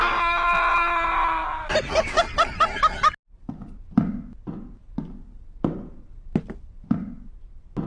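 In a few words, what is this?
dog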